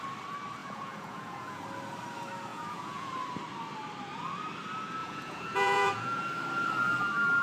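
Fire engine siren wailing, several rising and falling tones overlapping and growing louder as the truck approaches, with a short loud horn blast about five and a half seconds in.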